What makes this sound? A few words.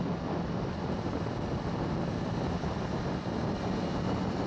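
motorcycle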